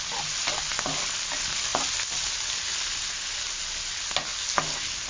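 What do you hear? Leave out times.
Chopped onions and garlic sizzling in hot oil in a pan as a steel spoon stirs them.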